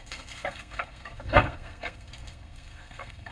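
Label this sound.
roof tiles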